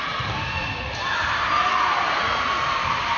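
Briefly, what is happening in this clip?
Volleyball rally in a gymnasium: the ball is struck back and forth with sharp hits, and players shout calls over the gym's crowd noise.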